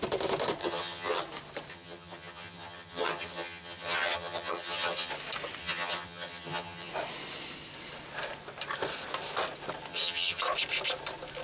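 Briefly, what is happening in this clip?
Sheet-metal parts of a paraffin heater's burner assembly scraping, clicking and knocking irregularly as the cover and wick holder are wiggled loose and lifted off the heater.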